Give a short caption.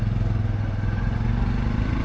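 Onboard sound of a motorcycle on the road.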